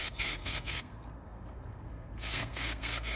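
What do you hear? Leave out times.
Spray paint hissing in groups of short, rapid pulses separated by brief pauses, over a low steady hum.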